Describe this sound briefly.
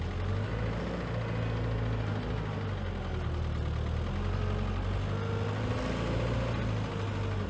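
Diesel engine of a Manitou Maniscopic telehandler running close by, its pitch rising and falling again and again as it revs up and down under load while working.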